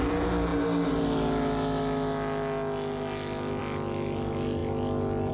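Jet boat engine at full throttle, running hard and steady at high revs as the boat speeds across the lake, its pitch easing slightly downward as it moves away.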